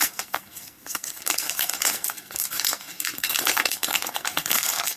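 Foil wrapper of an Upper Deck hockey card pack crinkling and tearing as it is ripped open by hand, in irregular crackly bursts.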